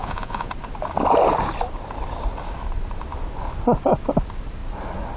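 A splash about a second in as a small bullhead catfish is dropped back into the lake from a kayak, then a few short falling calls about three and a half seconds in.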